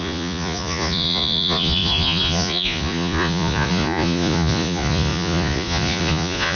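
German shepherd digging in soft earth with its head down in the hole: faint, irregular scraping and scratching of dirt, with a sharper scrape near the end.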